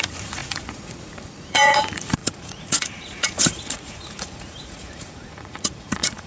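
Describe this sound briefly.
Curved machete blades cutting and scraping thin wooden sticks: irregular sharp cuts and knocks.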